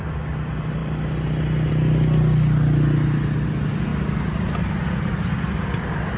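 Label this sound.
road traffic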